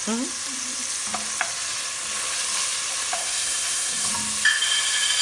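Wooden spoon stirring chopped onions, garlic and cumin in an enamelled cast-iron pot, over the steady light sizzle of the onions frying, with a few soft knocks of the spoon. About a second before the end a knock is followed by a steady high tone.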